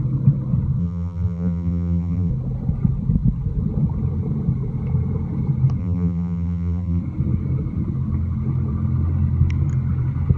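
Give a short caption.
A motorboat's engine and propeller heard underwater as a steady low hum.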